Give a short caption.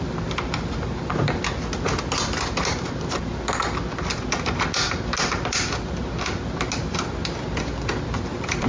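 Irregular light clicks and taps of hand tools and steel bolts while the bracket bolts are threaded in and tightened.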